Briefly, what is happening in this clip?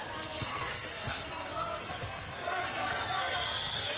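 Basketball game sounds in a large echoing hall: a ball being dribbled on a plastic-tile sport court, with indistinct voices of players and spectators and short high squeaks now and then.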